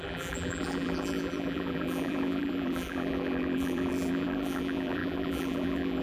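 Two-stroke enduro dirt bike engine running under throttle along a trail, its pitch rising and falling with the terrain, with a brief drop in revs about two and a half seconds in.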